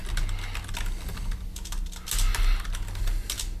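Typing on a computer keyboard: an irregular run of keystroke clicks as a line of code is entered.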